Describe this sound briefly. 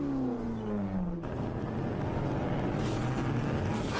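Vintage race car engines running at high revs as the cars race past.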